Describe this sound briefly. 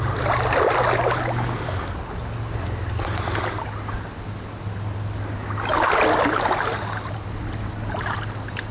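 Someone wading up a shallow, weedy creek: water sloshing around the legs in several slow surges, over a faint low steady hum.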